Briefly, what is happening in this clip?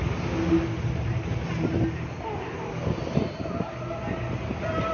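Busy street traffic with buses and other vehicles passing close, and people's voices in the crowd around.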